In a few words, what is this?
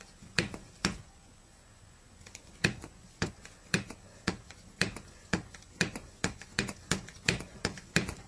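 hand vacuum pump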